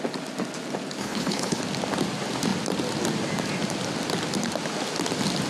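Steady rain falling, with many sharp ticks of drops striking close by; it grows a little louder and fuller about a second in.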